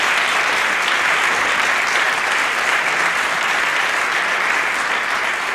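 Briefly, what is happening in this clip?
Audience applauding steadily in a concert hall.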